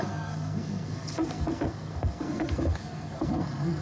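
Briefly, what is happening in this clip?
Steady low hum of an airport terminal, picked up on a handheld microphone while walking.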